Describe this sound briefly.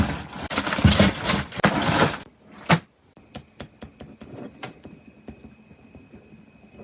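Cardboard model-kit boxes handled and packed into a shipping carton: knocks and thuds of boxes being set down, with rustling of plastic packaging.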